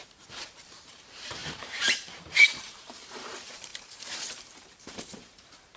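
White foam packing being pulled out of a cardboard box and tossed aside: irregular rustling and rubbing, with a few short squeaks of foam. The loudest squeak comes about two and a half seconds in.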